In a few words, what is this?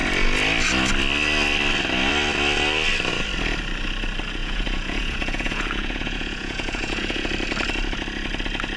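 motorcycle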